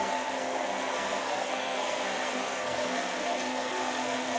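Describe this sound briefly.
Small electric food chopper running steadily with a constant motor hum, its blades whirring through a wet spice paste of red chilies, tomato, turmeric and a little coconut milk.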